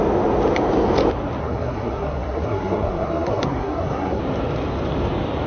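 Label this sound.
airliner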